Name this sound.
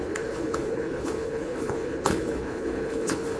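foam handling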